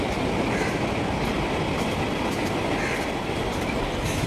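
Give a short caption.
Mumbai suburban electric local train (EMU) running along the tracks: a steady rumble of wheels on rail.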